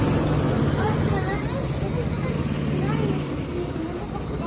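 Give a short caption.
Go-kart engines running on the track, swelling and fading several times as karts pass, with voices in the background.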